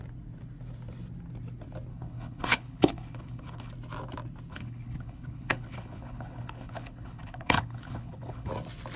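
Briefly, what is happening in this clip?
A few sharp clicks as a cardboard parts box is handled and opened.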